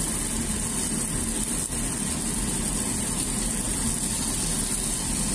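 Chicken wings frying in oil in a nonstick pan, a steady sizzle, over a constant low mechanical hum.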